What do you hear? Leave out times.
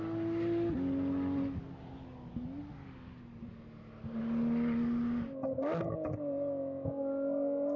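Porsche 911 GT3's four-litre naturally aspirated flat-six engine revving under hard driving.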